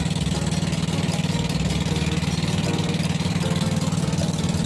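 Engine of a wooden covered passenger boat running steadily while under way: a loud, even drone with a fast, regular pulsing beat.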